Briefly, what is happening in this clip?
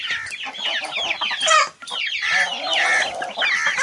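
A flock of chickens: many chicks peeping continuously in rapid, high chirps, with hens clucking lower underneath.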